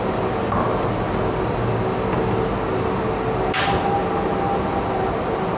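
Small metal parts of a vape kit being handled: a light click about a second in, then a sharper metallic tap near the middle that rings on for a second or so, as a small metal adapter is set down on a hard table. A steady low hum runs underneath.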